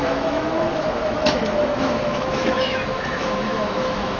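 Train running on the rail line, a steady whine over a low rumble, with faint voices in the background.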